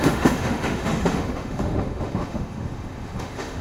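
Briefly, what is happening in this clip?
JR Freight EF210 electric locomotive running light past at speed, its wheels clattering over the rail joints.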